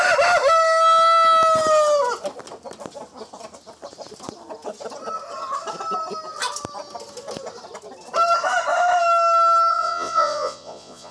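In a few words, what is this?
rooster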